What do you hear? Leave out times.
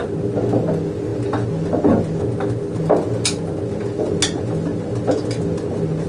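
LG F10A8HDS5 front-loader's direct-drive motor turning the drum in a wash cycle: a steady hum with a pulsing low tone, while the denim load tumbles and sloshes in the water with scattered clicks and knocks.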